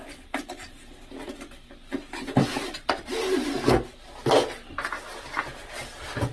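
A cardboard gift box and its packaging being handled and opened by hand: rubbing and rustling with a few light knocks, the loudest about four seconds in.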